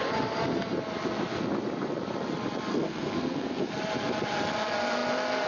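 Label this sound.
engine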